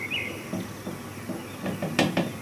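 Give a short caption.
A wooden spoon stirring thickening milk and rice in an aluminium pot.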